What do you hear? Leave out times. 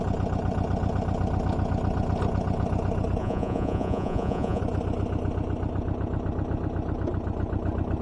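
Goldoni compact tractor's engine starting.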